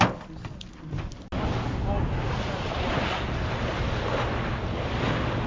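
A sharp click near the start, then, from about one and a half seconds in, a boat under way at sea: wind buffeting the microphone and water rushing past the hull, over a steady low engine hum.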